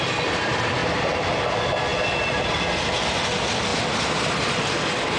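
Freight cars of a long mixed freight train rolling past close by: a steady rumble and clatter of steel wheels on the rails, with a faint high wheel squeal over it.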